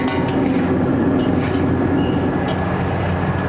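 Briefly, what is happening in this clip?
Steady, loud mechanical rumble with a thin high whine held throughout, broken by scattered sharp clicks and taps, several in quick succession at times.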